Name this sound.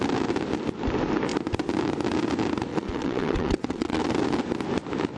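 fireworks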